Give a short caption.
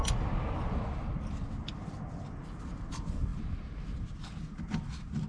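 Metal clicks and knocks of a screw-type brake caliper piston wind-back tool being handled and seated against a rear caliper piston.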